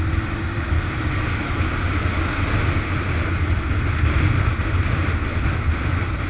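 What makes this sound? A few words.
motorcycle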